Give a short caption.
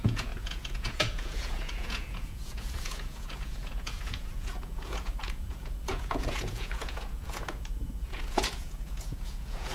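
Paper rustling as a stack of printed pages is handled and leafed through, with a few light knocks against the desk.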